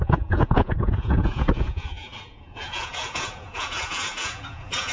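Hand-tool work on a car's front suspension: a run of metal knocks and clatter, then, from about halfway in, short scraping strokes repeated a little over once a second.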